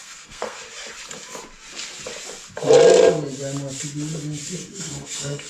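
Washing by hand at a bucket: repeated rubbing and scrubbing strokes, about three a second. About halfway through a person's voice comes in over the scrubbing.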